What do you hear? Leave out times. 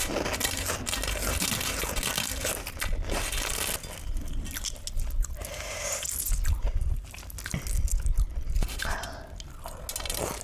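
Crisp papad (poppadom) being bitten and chewed.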